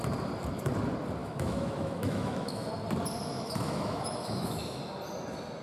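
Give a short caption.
Basketball dribbled on a wooden gym floor amid players' running footsteps.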